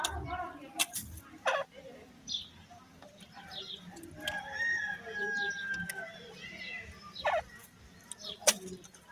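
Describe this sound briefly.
Grey francolins in a pen giving soft, scattered calls, including a few short drawn-out notes, among sharp clicks and rustles from the birds moving about.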